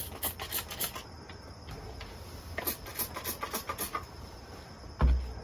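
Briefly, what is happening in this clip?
Light clicking and rubbing from working a hand pressure pump on a Stihl MS200T chainsaw's crankcase during a leak-down test, in two short bursts of quick clicks.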